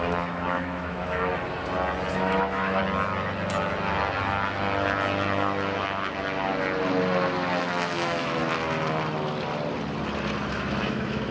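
The twin nine-cylinder Pratt & Whitney R-985 radial engines and propellers of a 1943 Beech 18 in low display flight, droning steadily with the engine note sliding up and down in pitch as the plane manoeuvres past.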